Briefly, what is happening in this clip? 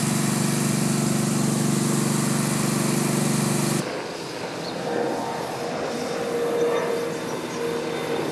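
Loud vehicle noise in two cut segments.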